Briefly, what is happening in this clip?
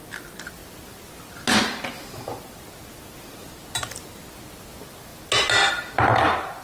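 Eggs being cracked one at a time over a glass measuring cup, with shells set down in a small dish: scattered sharp taps and clinks of eggshell on glassware.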